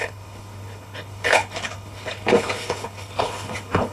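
Scissors cutting through cardstock: about five short, sharp snips, roughly a second apart.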